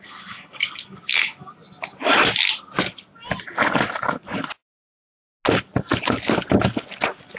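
Close handling noises of trading cards and their holders: a few short rustling swipes, a second's pause, then a quick run of light clicks and taps.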